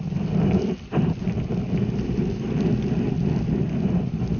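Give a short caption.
Flowing water heard through an underwater camera.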